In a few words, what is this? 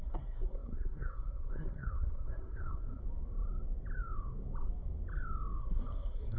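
bird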